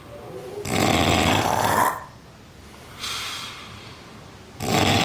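A sleeping man snoring heavily: two long, loud snores about four seconds apart, with a softer breath between them.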